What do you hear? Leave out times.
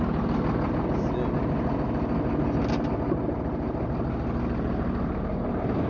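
A Hino 268 box truck's six-cylinder diesel engine idling steadily.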